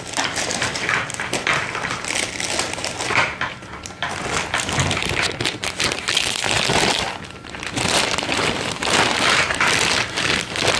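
Clear plastic packaging crinkling irregularly as it is handled.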